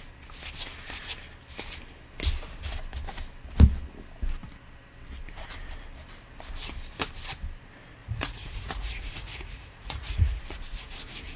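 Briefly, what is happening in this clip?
A stack of 2019 Topps Allen and Ginter baseball cards flipped through by hand, each card sliding off the pack with a quick papery rustle and click. A few dull thumps come as cards are set down on the table.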